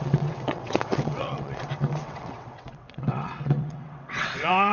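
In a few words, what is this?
singing voice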